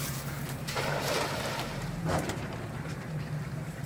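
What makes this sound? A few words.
boat motor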